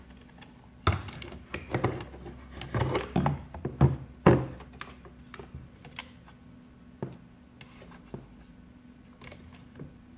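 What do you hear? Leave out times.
Plastic parts and hoses knocking and clicking as they are fitted into a coffee machine's frame.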